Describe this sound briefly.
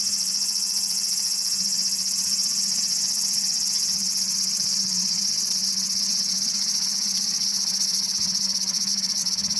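Large brown cicada (Graptopsaltria nigrofuscata) singing.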